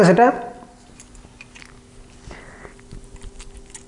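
A man's voice ends a word in the first half-second, then faint scattered clicks and a brief hiss over a steady low electrical hum.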